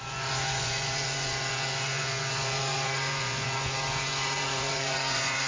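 A steady machine hum made of several held tones over an even hiss, fading in at the start and holding level throughout.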